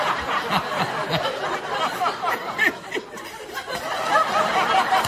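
Studio audience laughing at a joke, the laughter dipping a little around the middle of the stretch and swelling again.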